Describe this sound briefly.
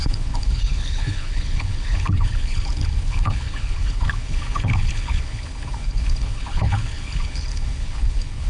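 Small waves lapping and slapping against a fishing kayak's hull over a steady low rumble of moving water, with scattered knocks and thumps against the hull.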